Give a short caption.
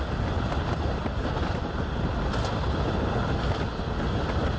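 Wheels of a DH2 diesel-hydraulic railcar running at speed over jointed track.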